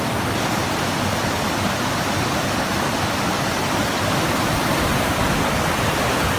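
A fast rocky creek rushing and splashing over boulders: a steady, unbroken rush of water.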